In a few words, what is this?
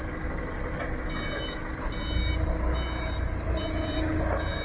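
forklift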